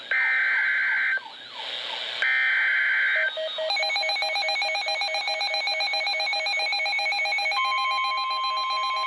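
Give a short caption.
Midland weather alert radio sounding a NOAA Weather Radio alert. Two short buzzy data bursts of the SAME header come first.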